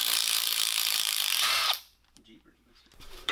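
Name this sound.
impact wrench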